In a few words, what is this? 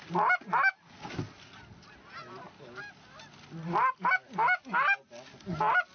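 goose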